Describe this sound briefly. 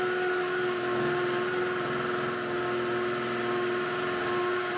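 Cordless drill drilling into a wall.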